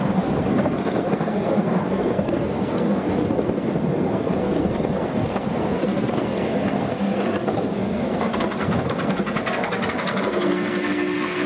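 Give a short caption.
A 7.5-inch gauge ride-on miniature train running on its track, with the steady rolling of its wheels on the rails.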